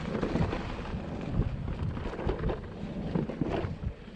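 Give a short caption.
Riding a mountain bike over a dirt trail: wind rushing on the microphone and tyre noise, with frequent clunks and rattles from the bike over bumps.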